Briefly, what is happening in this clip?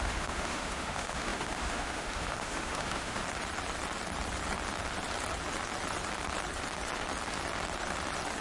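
Steady rain falling on a tent, heard from inside: an even hiss of rain with scattered individual drops tapping on the fabric.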